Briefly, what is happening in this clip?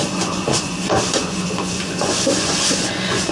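Hand screwdriver driving a screw into a refrigerator's plastic top cover: scattered small clicks and creaks.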